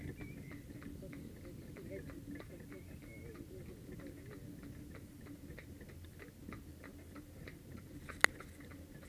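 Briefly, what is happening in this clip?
A carriage horse's hooves clip-clopping on a tarmac lane in a steady rhythm over the low rumble of the carriage's wheels rolling on the road.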